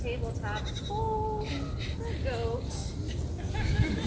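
A young goat bleating, with one drawn-out call about a second in, amid people's voices.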